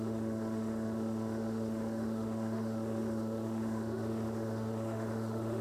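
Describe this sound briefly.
Honda Gyro X TD01 two-stroke 50cc scooter engine idling with a deep, low sound, standing still.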